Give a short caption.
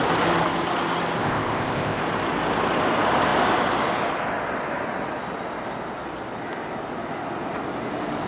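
Mercedes-Benz Citaro city buses driving past with their engines running, over steady road traffic and tyre noise that swells and fades as vehicles go by.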